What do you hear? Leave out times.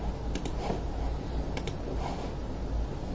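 Steady low hum and hiss, with four faint, sharp double clicks spread irregularly through it.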